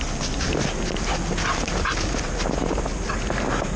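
Dogs playing in snow: paws crunching through the snow, with a few brief vocal sounds from a dog near the middle.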